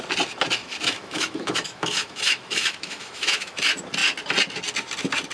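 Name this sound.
sand scraping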